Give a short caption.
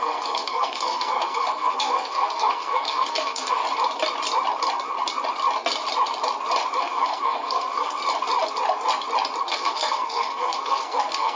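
Ice cubes clinking and rattling against a glass mixing glass as a long bar spoon stirs a cocktail in a steady, fast rhythm. The stirring chills and dilutes the drink.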